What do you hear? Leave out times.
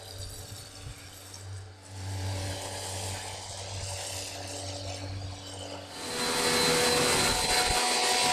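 Electric pressure washer running with a foam cannon spraying snow foam onto a car: a motor hum under the hiss of the spray.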